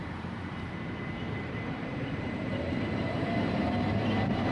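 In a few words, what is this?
tram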